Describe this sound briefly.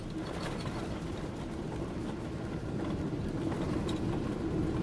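Cabin noise of a Boeing 777-300ER on final approach: a steady rush of airflow and the hum of its GE90 engines.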